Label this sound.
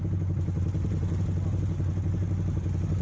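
motorcycle engine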